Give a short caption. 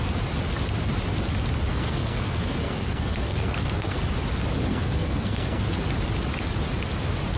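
Steady rain falling, with scattered individual drops ticking sharply above the even patter and a steady low rumble underneath.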